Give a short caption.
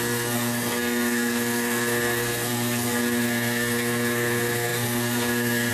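CNC cutter's router spindle running steadily as it mills E-flute corrugated board: a constant machine hum and whine.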